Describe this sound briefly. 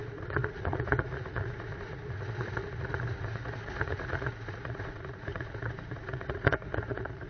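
Old car driving: its engine running steadily under wind buffeting on a microphone mounted outside the car.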